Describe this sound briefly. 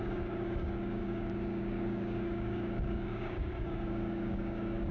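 Car engine drone and road noise heard from inside the cabin while driving at steady speed on an open road.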